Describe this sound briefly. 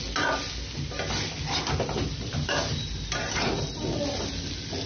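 A metal spatula stirring and scraping cubes of raw jackfruit frying in oil in a metal kadai.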